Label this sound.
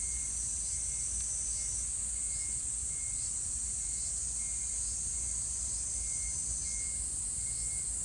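insects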